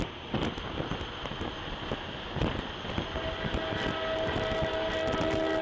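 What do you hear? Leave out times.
Heavy wind buffeting on the microphone through an open semi-truck cab window as the rig gets up to speed.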